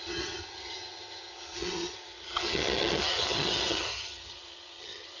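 Backpack sprayer's electric pump motor humming steadily while spraying herbicide on weeds, with a louder rushing, hissing noise from about two and a half to four seconds in.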